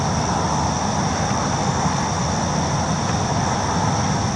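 Crickets chirring faintly and steadily, a continuous high-pitched hum.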